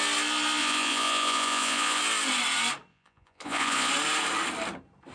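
DeWalt DCS391 20-volt cordless circular saw cutting one-inch rough-sawn lumber, the motor whining under load. It stops abruptly about two and a half seconds in, runs again for about a second and a half, then stops again. The wet board is pinching the blade and binding the cut.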